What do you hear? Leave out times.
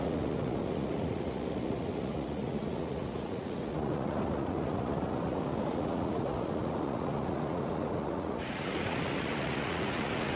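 Ocean surf on a beach.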